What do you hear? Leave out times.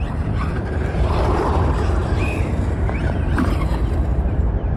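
Remo 9EMU short course RC truck driving at a distance, its electric motor giving a faint whine that rises and falls with the throttle.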